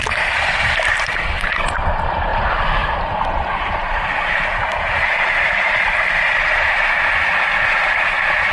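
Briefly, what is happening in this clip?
Creek water flowing and gurgling steadily.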